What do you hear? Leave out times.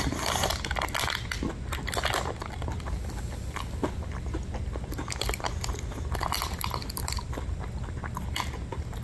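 Biting and chewing a white chocolate fruity cereal crunch protein bar.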